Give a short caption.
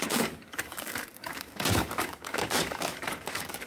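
Homemade 'Triton' tracked robot driving over thin snow, its metal-cleated tracks clattering in a fast, continuous run of clicks.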